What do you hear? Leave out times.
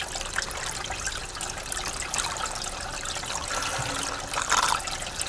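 Water trickling steadily across a Miller table gold-concentrating surface.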